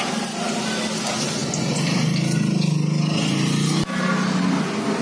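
A steady low mechanical hum, like a running motor or engine, with a few light clicks in the first second or so.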